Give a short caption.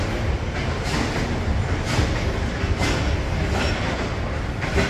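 Busy street ambience heard while walking.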